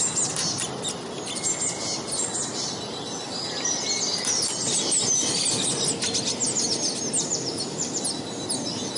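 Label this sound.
birds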